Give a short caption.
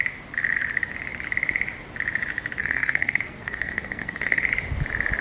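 A chorus of frogs calling from a pond.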